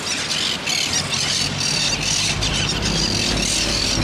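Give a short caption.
Outdoor ambience of many birds calling in the trees, with road traffic behind.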